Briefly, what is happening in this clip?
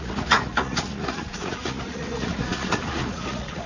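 Wind rumbling on the microphone and water lapping at a small boat's hull, with several sharp knocks and clicks scattered through.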